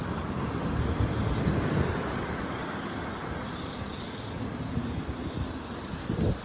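Street traffic, a bus's engine running as it passes, the noise slowly easing off over a few seconds, with a brief louder knock near the end.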